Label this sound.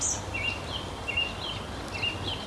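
bird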